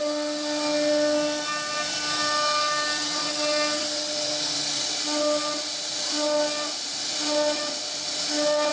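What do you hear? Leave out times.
CNC router spindle whining steadily as its bit cuts grooves into a wooden board, over a hissing cutting noise.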